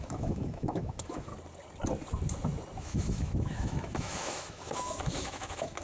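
Water lapping against an aluminium boat hull, with wind on the microphone and a few sharp knocks on the boat.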